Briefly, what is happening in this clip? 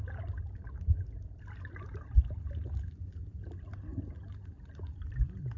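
Muffled underwater sound through a camera's waterproof housing: a steady low rumble.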